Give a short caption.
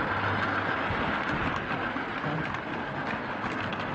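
Model steam locomotive and coaches running along the layout track: a steady whir of motor and wheels with a few faint clicks.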